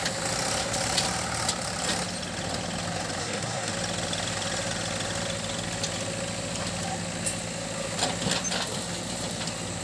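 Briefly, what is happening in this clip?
JCB 3DX backhoe loader's diesel engine running steadily under digging and loading work, with a Mahindra tractor's diesel engine idling alongside. Now and then comes a short clatter of soil and stones dropping into the steel tractor trolley.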